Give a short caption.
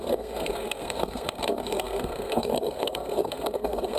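Mountain bike rattling and clattering over a rough forest singletrack: a steady rumbling noise laced with many small knocks and clicks.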